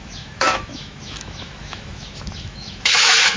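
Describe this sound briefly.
Hands scooping snails out of cola in a glass tank: liquid splashing and sloshing, with snail shells clattering against a metal wok.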